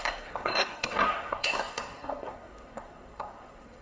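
A metal spoon clinking and scraping against a ceramic bowl while pork belly is stirred in its marinade. There are several sharp clinks about every half second in the first two seconds, then fainter, sparser taps.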